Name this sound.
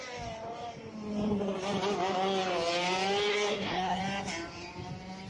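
go-kart engine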